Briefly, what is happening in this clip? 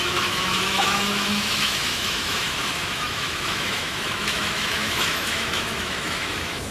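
Tram running on its rails, the wheels clicking over rail joints over a steady rumble.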